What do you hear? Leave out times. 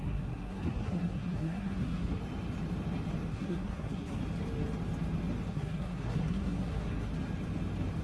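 Truck engine and rolling noise heard from inside the cab while driving slowly over a rough gravel haul road: a steady low rumble with scattered sharp clicks and rattles.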